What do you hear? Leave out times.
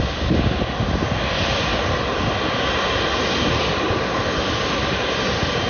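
Boeing 777 twin GE90 turbofan engines running as the jet rolls along the runway, a high fan whine over a heavy rumble.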